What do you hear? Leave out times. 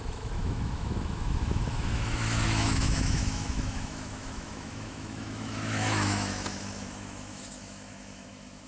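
Road traffic: vehicles pass close by.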